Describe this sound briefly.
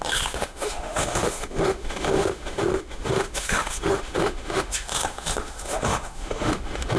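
Close-miked crunching and chewing of hard frozen honey-ice slabs: a dense, rapid series of sharp crunches.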